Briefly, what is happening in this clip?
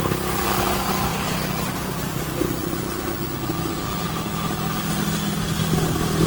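An engine running steadily off-camera.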